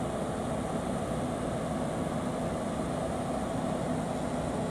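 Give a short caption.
Steady low mechanical drone with a few held low tones, from the berthed ferry's engines and machinery, unchanging throughout.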